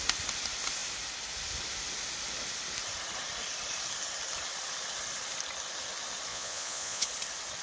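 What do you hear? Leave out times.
Shredded cabbage sizzling in a wok over a wood fire as it is stirred with a spatula.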